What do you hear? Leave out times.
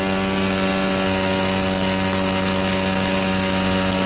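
Sig Kadet Senior model airplane's engine running at a steady pitch and throttle setting, heard from the onboard camera.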